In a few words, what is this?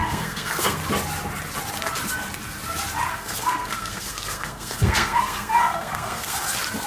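puppy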